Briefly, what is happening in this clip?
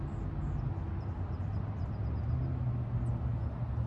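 Steady rushing and humming noise of a small FPV quadcopter in flight.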